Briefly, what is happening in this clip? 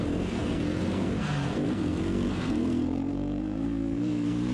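KTM 500 EXC dirt bike's single-cylinder four-stroke engine running hard, its revs rising and falling over and over.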